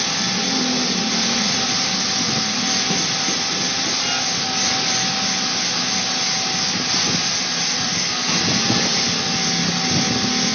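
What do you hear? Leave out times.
Handheld angle grinder running steadily with an abrasive disc pressed against a steel pipe: a continuous high grinding hiss over the motor's steady whine.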